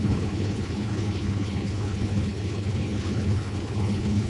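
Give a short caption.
Steady low hum over a faint hiss, with no distinct events: the background drone of a large sports hall.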